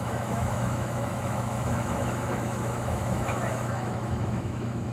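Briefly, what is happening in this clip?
Whirlpool front-loading washing machine running its cycle: a steady hum with an even rushing noise.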